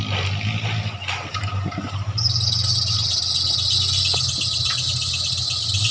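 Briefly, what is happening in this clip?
Suzuki Katana Jimny engine revving up and down as the 4x4 crawls over a rutted dirt trail.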